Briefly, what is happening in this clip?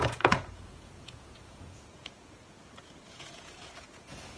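Adhesive Chalk Couture silk-screen transfer being peeled off a painted wooden board.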